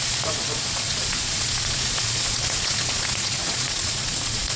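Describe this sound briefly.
Food sizzling in oil in a frying pan, with a steady hiss and frequent short clicks of a utensil stirring in the pan.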